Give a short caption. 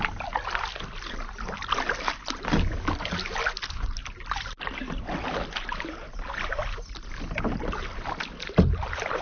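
Irregular knocks, rumbles and splashing beside a canoe as a fish is handled over the water.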